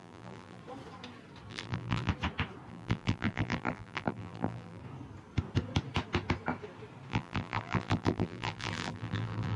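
Bursts of quick knocks as a leather slipper sole is pounded on a work block with the end of a round wooden tool. There are five to eight fast strikes in each burst, with short pauses between bursts.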